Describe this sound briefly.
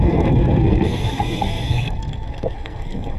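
Scuba regulator heard underwater.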